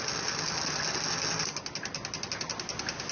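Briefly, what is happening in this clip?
Brass clock movement of an antique Ansonia eight-day strike clock.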